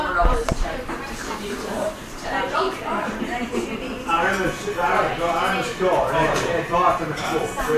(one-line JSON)
{"date": "2009-09-22 11:37:00", "description": "Sounds inside Indego Indian Restaurant in Shirebrook, Derbyshire.", "latitude": "53.20", "longitude": "-1.21", "altitude": "92", "timezone": "Europe/London"}